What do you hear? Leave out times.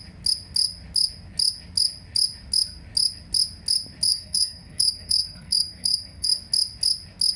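Male two-spotted field cricket (jangkrik kalung) chirping.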